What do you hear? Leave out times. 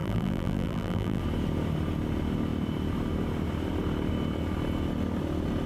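Lisunov Li-2's Shvetsov ASh-62IR nine-cylinder radial engines and propellers running steadily, heard from inside the cabin.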